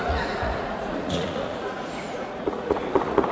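Smacks of boxing gloves and boxers' feet on the ring canvas during an exchange: a quick run of five or six sharp smacks about two and a half seconds in, over background voices in the hall.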